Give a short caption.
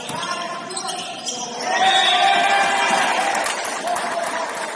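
Basketball being dribbled on a hardwood gym floor with short knocks and sneaker noise.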